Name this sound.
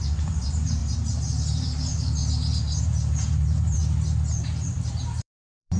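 weaver bird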